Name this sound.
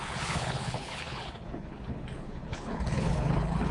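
engine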